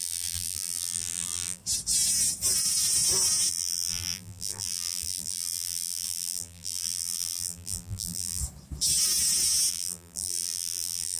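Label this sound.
bumblebee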